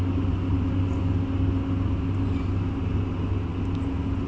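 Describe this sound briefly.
Tugboat's diesel engines running steadily.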